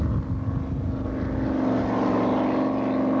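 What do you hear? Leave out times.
Racing powerboat engines running flat out as the boat planes past, a steady droning engine note over the rush of the hull and spray.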